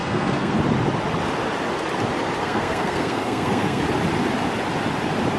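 Steady rush of ocean surf washing up the shore, with wind rumbling on the microphone.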